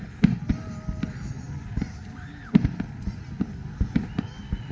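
Fireworks display: aerial shells bursting in an irregular run of sharp bangs, about a dozen, at times several in quick succession.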